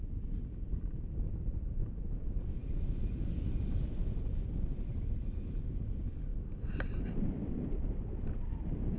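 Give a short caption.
Wind buffeting an action camera's microphone in paraglider flight.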